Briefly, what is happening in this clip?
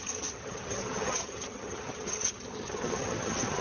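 Honey bees buzzing steadily around an open hive, a strong colony that is close to swarming.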